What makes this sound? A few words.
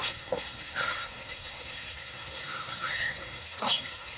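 knocking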